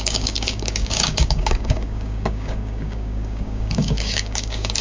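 Cardboard trading-card hobby box and foil card packs being handled: packs slid out of the box and set down on a desk. There are scattered small clicks, taps and crinkles, thick at first, sparse through the middle and picking up again near the end.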